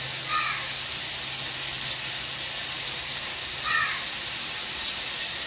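A crow cawing twice, short calls about three seconds apart, over a steady hiss with a few faint clicks. The sound cuts out briefly near the end.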